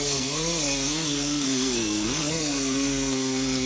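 Enduro motorcycle engine pulling up a steep rocky climb, heard onboard from a helmet camera. The engine note dips and recovers a few times as the throttle is worked over the rocks, then holds steady.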